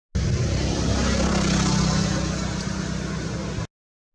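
A motor vehicle engine running steadily with a broad hiss, cutting off abruptly to dead silence for about half a second near the end before starting again.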